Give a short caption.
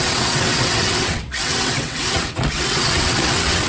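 Cordless drill spinning a flexible rod and rotary brush through a long dryer vent duct, clearing built-up lint.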